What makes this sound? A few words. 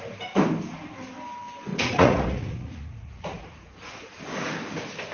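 knock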